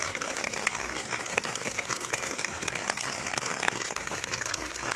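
Crowd applauding steadily, a dense patter of many hands clapping, with voices mixed in.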